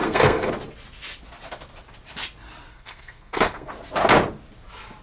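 Things being handled and set down: a short scraping rustle near the start, then two sharp knocks close together past the middle, the second the loudest.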